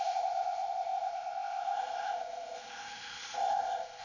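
Steam whistle blowing a long blast of several notes at once over a hiss of steam, sagging in pitch as it dies away, then one short blast.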